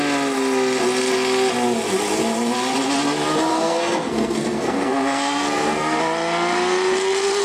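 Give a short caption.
Matra MS670 sports-prototype's V12 racing engine at high revs, its pitch climbing through each gear and dropping at every gear change.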